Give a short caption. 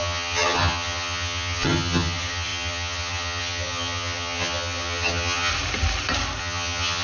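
Beef and green beans sizzling steadily in oil in a stainless-steel pot, stir-fried with a wooden spatula. A few sharp knocks of the spatula against the pot come in clusters.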